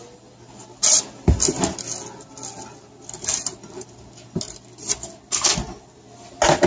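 Hands shaping molasses cookie dough: a string of short rustles, scrapes and light taps as a dough ball is rolled in a bowl of sugar and set on a parchment-lined cookie sheet, the loudest near the end.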